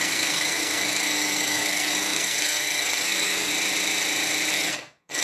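Electric stick blender with a chopper bowl attachment running, grinding fried peanuts and palm sugar into peanut sauce paste. The motor stops for a moment about four and a half seconds in, then starts again.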